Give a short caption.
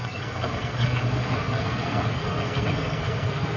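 Mechanical noise.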